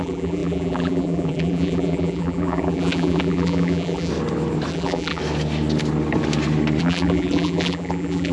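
Boat's outboard motor running steadily, a low even drone, with scattered light clicks and knocks over it.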